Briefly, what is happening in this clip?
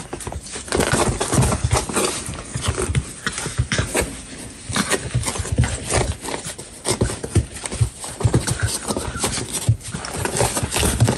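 Labrador puppies about four and a half weeks old scrambling and wrestling on blanket-covered bedding: an irregular patter of small paws with scuffles and light knocks.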